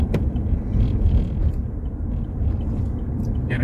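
Steady low rumble of a moving car heard from inside the cabin, with a single sharp click about a third of a second in.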